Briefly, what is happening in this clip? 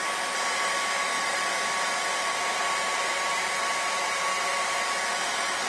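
Handheld hair dryer running steadily on heat, a steady blowing hiss with a high whine in it, drying freshly sprayed hairspray to set the mask's mustache hair flat.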